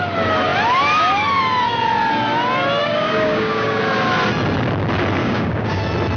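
Several sirens wailing at once, their pitches rising and falling and overlapping, over a steady low rumble, dying away about four and a half seconds in. It is an old 1950s film trailer soundtrack with dulled highs.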